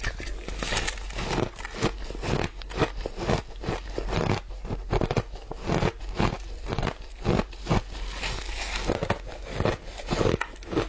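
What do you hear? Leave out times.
Shaved ice being bitten and chewed close to a clip-on microphone: a continuous run of rapid, crisp crunches, with handfuls of the ice crackling as they are scooped up by a gloved hand.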